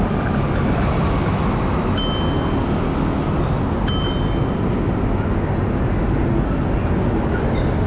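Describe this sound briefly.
Steady rumble of traffic and wind noise on the microphone while riding an electric scooter in city traffic.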